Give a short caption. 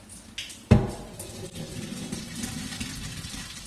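A large steel pot of boiled macaroni tipped out at a kitchen sink to drain.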